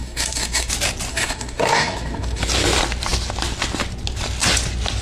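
Scissors snipping through a padded paper mailer: a run of quick sharp cuts with the paper crinkling and rustling as it is handled, and one louder knock just before two seconds in.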